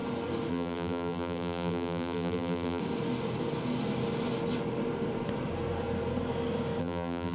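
Sauna's mechanical ventilation fan running: a steady airy whir with a low, even hum.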